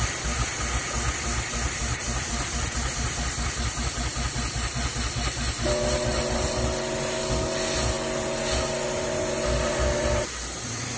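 Coolant nozzle blowing a steady hiss over an end mill cutting steel on a CNC-converted Optimum MH28V milling machine, with a low rapid rumble from the cut underneath. About five seconds in, a steady machine hum joins in, then stops about four and a half seconds later.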